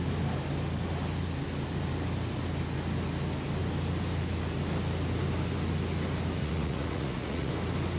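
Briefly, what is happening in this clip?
Fiat Punto GT running on a chassis dynamometer: a constant low drone with a rushing hiss over it, the revs holding steady without rising or falling.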